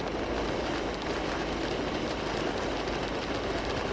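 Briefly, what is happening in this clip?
Off-road motorbike engine running loud and steady.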